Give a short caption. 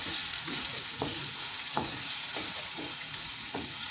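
Chopped onions sizzling in hot oil in a nonstick kadai as they are sautéed, with a wooden spatula stirring them and scraping and tapping lightly and irregularly against the pan.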